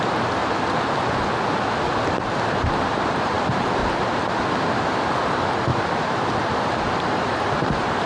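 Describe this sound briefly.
Steady loud rushing of heavy rain and a rain-swollen mountain stream, with scattered light knocks and clicks as boots and gear are handled close by.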